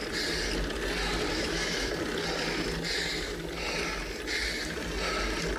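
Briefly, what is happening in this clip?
Bicycle being pedalled slowly up a steep grade in a low gear.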